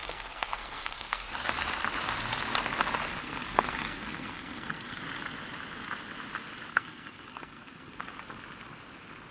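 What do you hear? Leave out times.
Tesla electric car's tyres crackling and crunching over a gravel road as it drives past, with no engine sound.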